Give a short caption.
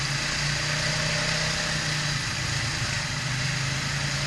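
Quad bike engine heard from on board, running steadily at low trail speed over a haze of wind and tyre noise.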